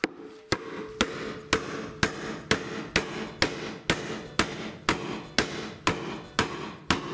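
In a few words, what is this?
hammer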